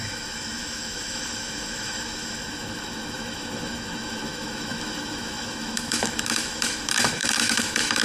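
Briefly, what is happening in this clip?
A ground fountain firework spraying with a steady hiss.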